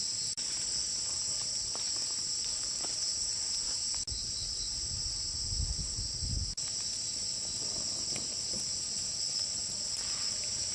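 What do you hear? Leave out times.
Steady, high-pitched insect chorus, an even two-tone drone that never stops.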